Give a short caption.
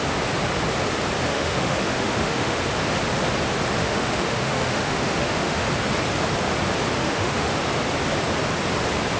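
Large waterfall pouring into a river pool, giving a steady, even rush of falling water.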